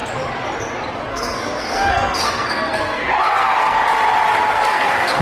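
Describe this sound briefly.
Live basketball game sound in a gym: a ball dribbling on the hardwood floor, short squeaks and shouting voices from players and fans.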